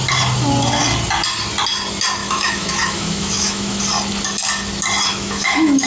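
Food frying in a wok while a wooden spatula stirs and scrapes it in quick, irregular strokes, over a steady low hum.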